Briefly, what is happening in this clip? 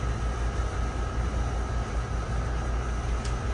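Steady mechanical hum of rooftop air-conditioning machinery running, a constant low rumble with a thin, even whine over it that does not change.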